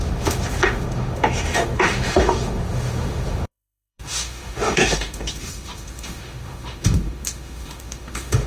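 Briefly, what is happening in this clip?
Kitchen knife cutting raw chicken breast into cubes on a wooden cutting board: scattered knocks of the blade against the board.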